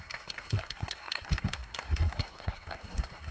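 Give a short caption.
Audience applauding.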